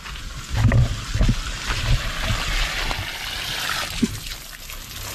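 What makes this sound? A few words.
garden hose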